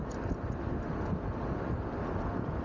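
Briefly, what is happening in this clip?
Steady, loud rush of wind buffeting the camera microphone on a moving electric bike, with no clear tones in it.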